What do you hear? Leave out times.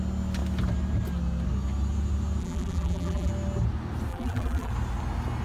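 Aston Martin DB9's V12 idling steadily, with a couple of sharp clicks.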